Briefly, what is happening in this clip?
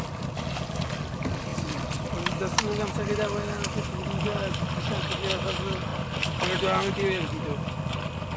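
Motorboat engine running steadily at low speed, a continuous low drone.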